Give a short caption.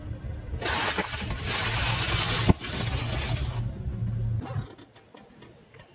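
A car's engine running low as its tyre rolls slowly over objects and crushes them.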